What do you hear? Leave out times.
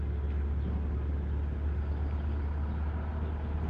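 Howa road sweeper truck at work, its diesel engine running with the rumble and hiss of its brushes sweeping sand off the road.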